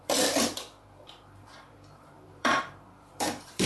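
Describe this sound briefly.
A spoon scraping and clinking against a cooking vessel as cooked basmati rice is spooned in a layer over the chicken for biryani.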